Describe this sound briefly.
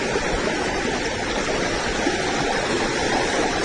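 Shallow, rocky river running over cobbles: a continuous, even rush of water.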